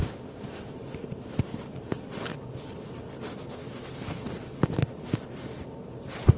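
Soft rustling with scattered light taps and clicks from a kitten play-fighting on a carpet.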